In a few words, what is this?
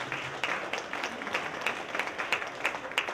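applause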